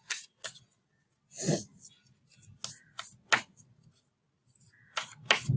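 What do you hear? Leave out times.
Deck of cards being hand-shuffled, small packets lifted off and dropped back onto the pack, giving runs of soft quick clicks in three bursts.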